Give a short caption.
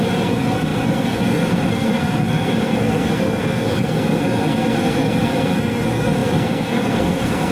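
Forced-air diesel burner of a homemade drum furnace running: a loud, steady rush of flame and air with the whine of its three-stage vacuum-cleaner-motor blower.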